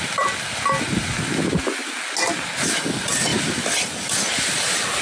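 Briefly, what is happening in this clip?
Shredded potato and onion stir-frying in a frying pan over a wood fire: a steady sizzle.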